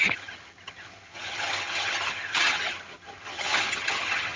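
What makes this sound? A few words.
sickle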